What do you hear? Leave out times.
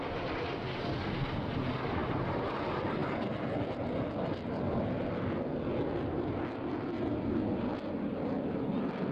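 F-16 Fighting Falcon jet engine at high power during an aerobatic display: loud, steady jet noise with a hollow tone that sweeps slowly up and down as the fighter moves across the sky.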